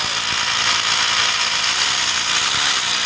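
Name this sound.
hammer drill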